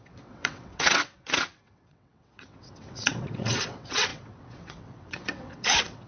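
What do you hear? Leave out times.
Cordless impact driver run in about seven short bursts, loosening the clutch spring bolts a little at a time in a crisscross order because the spring plate is under pressure.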